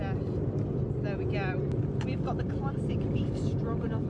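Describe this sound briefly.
Jet airliner cabin noise in cruise: a steady low drone of the engines and airflow.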